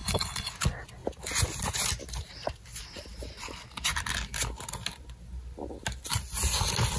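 Pages of a hardcover comic book being handled and turned by hand: faint paper rustling with scattered small taps, and a sharper click about six and a half seconds in.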